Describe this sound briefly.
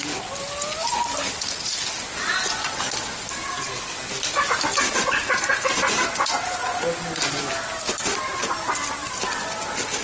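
Chickens clucking off and on, with scattered sharp clicks and a steady high-pitched whine.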